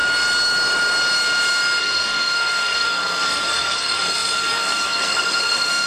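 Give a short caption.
AV-8B Harrier II Plus's Rolls-Royce Pegasus turbofan running at a steady setting: a high, constant whine of several held tones over a rushing roar.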